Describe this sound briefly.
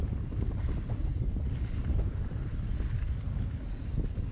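Wind buffeting the microphone during a fast mountain-bike descent, with knobby tyres rolling over dry dirt and loose rock and the bike rattling over bumps.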